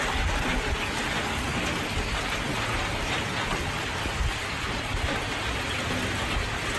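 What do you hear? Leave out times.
Steady rain falling, an even hiss with a few brief low thumps.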